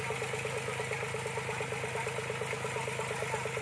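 Engine of a tracked rice-hauling carrier idling steadily, with a fast, even beat.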